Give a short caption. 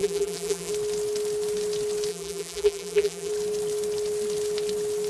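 A steady pure sine tone held without change, with faint hiss and scattered small crackles high above it, as in a subliminal audio track.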